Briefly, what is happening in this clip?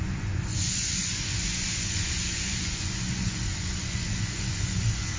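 Amada ENSIS 3015AJ fiber laser cutting machine working sheet metal: a steady machine hum.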